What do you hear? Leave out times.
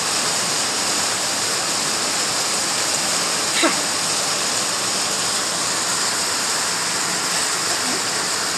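Hail mixed with rain pelting down on a lawn and paved patio.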